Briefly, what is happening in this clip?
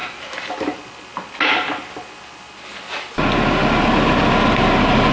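Light metallic clicks and knocks of the NV4500 transmission's main shaft gears and shaft touching the case as the assembly is worked into it by hand.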